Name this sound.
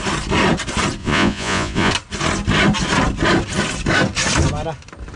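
handsaw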